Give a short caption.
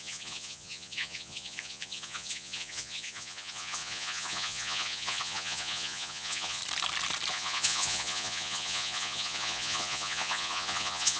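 Tempura-battered chicken wings deep-frying in hot oil.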